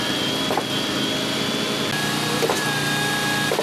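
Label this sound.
concrete pump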